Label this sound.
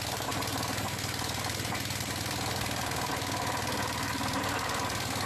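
plate compactor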